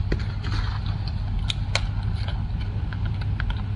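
Scattered light clicks and small taps, irregular and a few per second, of hands handling a plastic jerrycan lantern, over a faint steady low hum.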